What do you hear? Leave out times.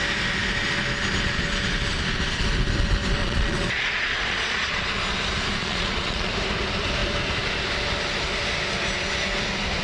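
Turbofan engines of A-10 Thunderbolt II jets running: a steady, loud jet noise with a high whine, which changes abruptly several times.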